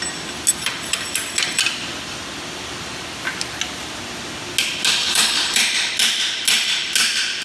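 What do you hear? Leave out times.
Hammer striking a steel drift to drive a rust-stuck brake pin out of an Allis Chalmers C tractor's cast-iron axle housing, metal on metal with a short ring after each blow.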